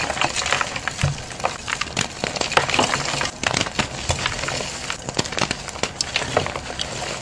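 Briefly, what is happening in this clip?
Chunks of gym chalk crunching and crumbling as hands squeeze them in loose chalk powder.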